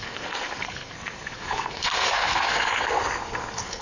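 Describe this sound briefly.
Shallow muddy pond water splashing and sloshing in about four irregular bursts as children wade through it, working a mosquito net.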